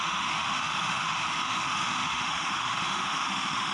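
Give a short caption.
Two diesel tractors, a Belarus 510 and a Massey Ferguson 375, running steadily under load as they pull a heavily loaded sugarcane trolley.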